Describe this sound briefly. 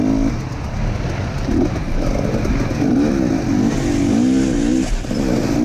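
Enduro dirt bike engine, heard from on board, revving up and down continually as the throttle is worked over a rough, muddy dirt track.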